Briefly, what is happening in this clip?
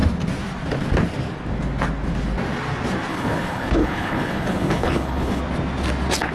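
Cardboard cream cheese boxes and their plastic-wrapped packs being handled and opened.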